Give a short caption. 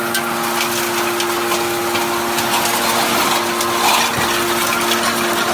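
Enerpat heavy-duty scrap metal baler running: the hydraulic power unit gives a steady, loud mechanical hum with two fixed tones.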